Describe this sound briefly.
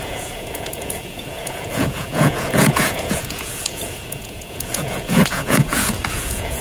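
Kitchen knife slicing an eggplant into thick rounds: each cut ends in a short sharp knock of the blade on the plate beneath, with a light scrape.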